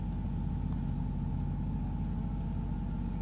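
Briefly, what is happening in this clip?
A steady low rumble with a faint, steady high whine above it.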